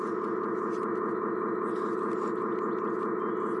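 Radio-controlled model A40G articulated haul truck running close to the microphone, a steady even hum.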